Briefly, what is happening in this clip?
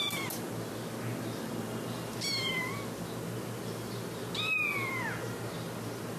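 Three-week-old Himalayan kittens mewing.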